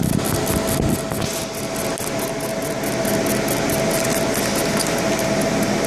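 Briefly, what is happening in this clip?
Laser marking machine running with a steady fan hum and a faint steady whine.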